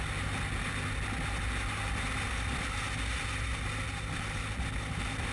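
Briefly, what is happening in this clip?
Adventure-touring motorcycle engine running at road speed, its note falling and rising a few times through the bends, with wind noise on the microphone.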